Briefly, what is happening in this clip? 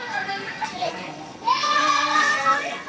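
Boys' voices calling out and shouting while they play.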